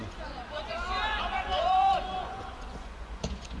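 Men's voices calling out across a football pitch, with one long shout about a second in, over a steady low rumble; a single sharp knock comes a little before the end.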